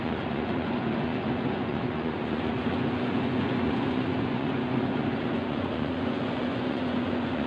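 Engine-driven portable rice thresher running steadily with a constant hum as rice stalks are fed by hand into its threshing drum.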